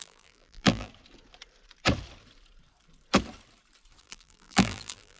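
Axe chopping into the trunk of a leafless tree: four sharp blows, one every second and a quarter or so, with a fainter knock near the end.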